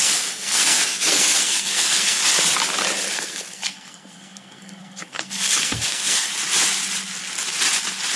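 Clear plastic bag rustling and crinkling as packaged parts are rummaged for and pulled out of it. The rustling pauses briefly about three and a half seconds in, and a soft knock follows shortly after.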